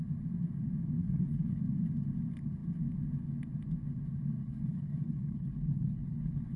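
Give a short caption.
Steady low rumble of a truck running on the road, engine and road noise holding even with no rise or fall.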